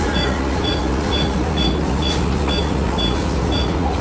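Veterinary anesthesia monitor beeping in a steady rhythm, about two short high beeps a second, the pulse tone of the anesthetized patient, over a low steady hum.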